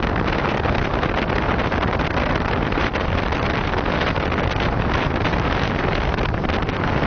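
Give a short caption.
Steady, loud wind rush over the onboard camera of a Talon FPV fixed-wing plane in cruising flight.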